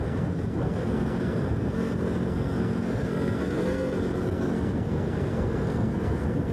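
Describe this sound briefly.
Motorcycle riding along: steady wind rush on the rider's microphone mixed with engine and road noise, with a low engine hum that fades in and out.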